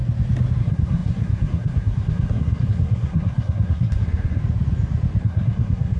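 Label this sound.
motorcycle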